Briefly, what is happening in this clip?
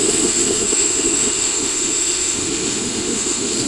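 Cooking oil poured in a thin, steady stream into a steel wok, with a continuous hiss. A couple of small ticks sound late on.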